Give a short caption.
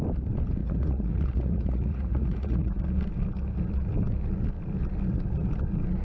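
Steady low rumble of wind and road noise on a bicycle-mounted camera's microphone as a bicycle climbs slowly.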